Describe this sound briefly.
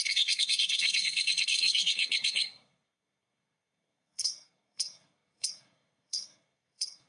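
Blue masked lovebird singing.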